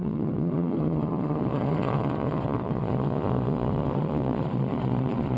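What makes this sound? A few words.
airplane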